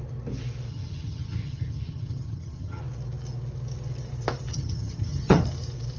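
Melting fat sizzling softly in a nonstick wok as cooking oil is poured in, over a steady low hum. A few light knocks, the loudest about five and a half seconds in.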